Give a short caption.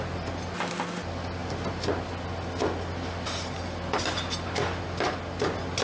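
Two metal spatulas chopping frosted toaster pastries on the cold steel plate of a rolled-ice-cream pan.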